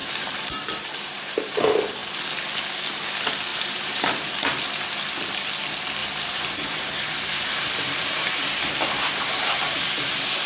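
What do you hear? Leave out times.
Chicken pieces and onions frying in hot oil in a metal kadai: a steady sizzle, with a utensil stirring the meat and clinking against the pan now and then.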